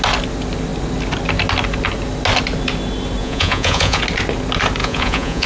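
Typing on a computer keyboard: irregular keystroke clicks in short runs with brief pauses between them.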